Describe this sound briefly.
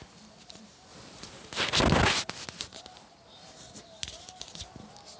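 Handling noise from a phone being moved while it records: scattered clicks and rustles.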